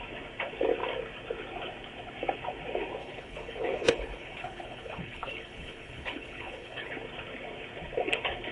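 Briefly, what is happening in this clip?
Brown bear eating, with a steady run of irregular wet smacks and crunching chews.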